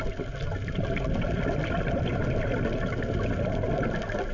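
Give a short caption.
Muffled underwater noise through a GoPro Hero 3's waterproof housing.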